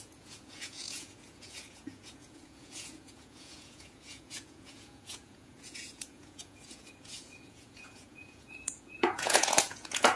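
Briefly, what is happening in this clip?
Paper tissues handled and crumpled between the hands: soft scattered rustles.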